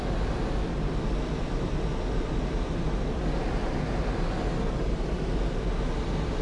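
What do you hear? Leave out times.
Steady rush of air streaming past a glider's canopy in unpowered flight, heard from inside the cockpit.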